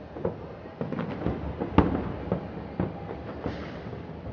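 A fireworks display: aerial shells bursting as an irregular string of booms and bangs over a low rumble. The loudest bang comes about two seconds in.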